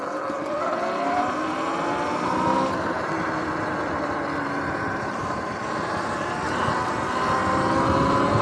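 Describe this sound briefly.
Sur-Ron electric dirt bike's motor whining as it speeds up.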